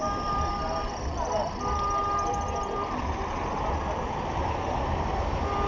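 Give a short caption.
Wind rumble on a bicycle-mounted action camera's microphone while riding.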